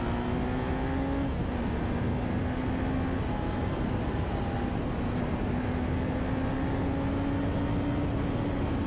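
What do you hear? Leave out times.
Kawasaki Z900's inline-four engine accelerating hard at speed, with heavy wind rush on the microphone.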